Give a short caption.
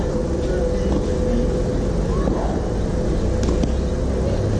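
Outdoor ambience by a tennis court.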